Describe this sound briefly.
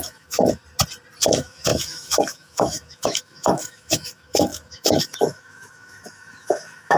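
Long wooden pestle pounding fenugreek leaves and potato into a paste in a terracotta mortar.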